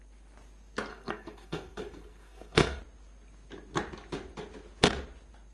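Clicking and knocking from a chiropractic treatment table as the patient's hips are adjusted. The sounds come in two runs of quick knocks, each ending in one loud thump, the first a little under two and a half seconds in and the second about four and a half seconds in.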